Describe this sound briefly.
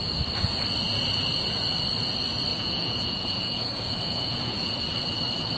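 Steady chorus of insects: a continuous high-pitched buzz.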